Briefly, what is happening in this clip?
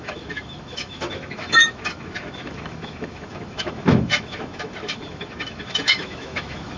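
Loud metal clunks and knocks, with rattling and rolling between them, as a stripped Triumph GT6 body shell on a wheeled dolly is heaved and rolled forward across an aluminium trailer deck.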